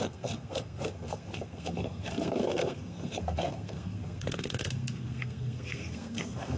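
Hands handling a new spin-on diesel fuel filter and fitting its rubber seal: light clicks, taps and rubbing, with a louder dull knock about two seconds in and a brief burst of rapid scratchy clicks about four seconds in.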